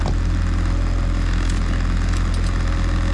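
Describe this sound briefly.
Boat's Mercury outboard motor running steadily at trolling speed, an even low drone.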